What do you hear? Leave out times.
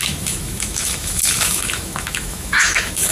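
Plastic piping bag crinkling and crackling as a hand squeezes thick slime out of it: a string of short, irregular crackles.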